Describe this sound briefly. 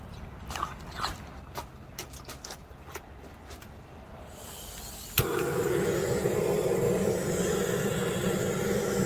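A metal spoon scrapes and clicks against a ceramic bowl while stirring thick chili-paste sauce.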